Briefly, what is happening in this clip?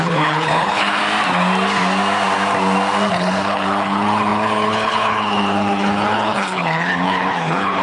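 Lada rally car's engine running hard at high revs.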